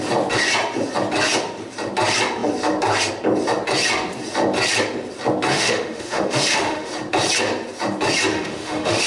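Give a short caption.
Wooden hand plane shaving along a timber beam in quick repeated strokes, each a short rasping scrape of the blade cutting a shaving.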